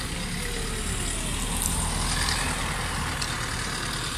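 Low rumble of a motor vehicle passing on the street, swelling and then fading.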